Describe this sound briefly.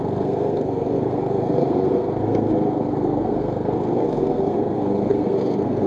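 Briggs & Stratton single-cylinder engine of a petrol push mower running steadily while cutting grass, with a few sharp ticks along the way.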